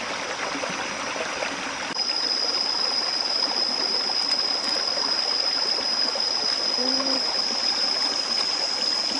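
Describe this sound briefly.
Steady rushing noise of a flowing stream.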